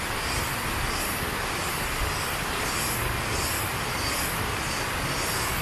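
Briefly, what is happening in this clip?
Steady rush of waterfall water, with rainforest insects pulsing high above it in a regular rhythm.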